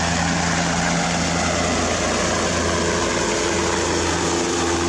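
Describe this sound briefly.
Bell 407 helicopter's turbine engine and rotor running loud and steady, with a low hum under a broad rushing whine.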